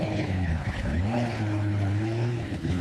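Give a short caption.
Benelli TNT 600i's inline-four engine revving and pulling away.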